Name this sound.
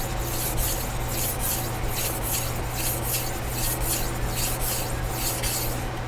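knife sharpening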